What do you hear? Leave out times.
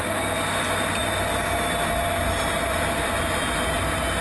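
Cockpit noise of an F-16 fighter in flight: its single jet engine and rushing air give a steady noise with a constant mid-pitched hum.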